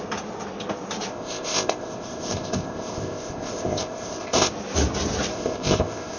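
Paintbrush rubbing against a wall in uneven strokes, with scattered light knocks. Near the end comes a brief, louder sound with a steady pitch.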